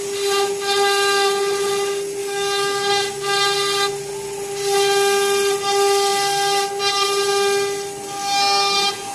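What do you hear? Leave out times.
CNC router spindle running with a steady high whine while its V-bit carves into a wooden door panel. A rougher cutting hiss rises and falls as the bit moves through the wood.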